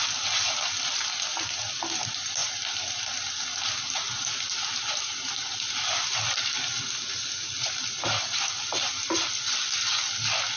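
Green chillies, dried red chillies, curry leaves and chana dal sizzling in oil in a clay pot, with frequent small crackles, while a wooden spoon stirs and now and then knocks against the pot. The dal is frying until it reddens, ready for the ginger.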